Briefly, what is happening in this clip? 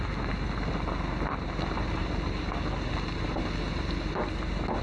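Car tyres rolling slowly over a dirt track littered with dry leaves, bark and twigs: a steady crunching with irregular sharp cracks and snaps.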